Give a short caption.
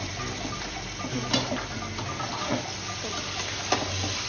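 Paneer cubes and green peas sizzling steadily in hot oil in a non-stick frying pan, with a spatula now and then scraping and clicking against the pan as it stirs.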